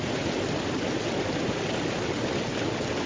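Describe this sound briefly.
Waterfall pouring into a rock pool: a steady, unchanging rush of falling water.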